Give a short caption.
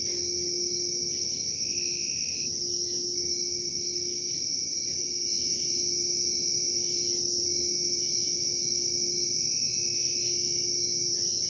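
Steady high-pitched chirring of crickets in a night insect chorus, over a low hum and a steady droning tone from industrial production machinery.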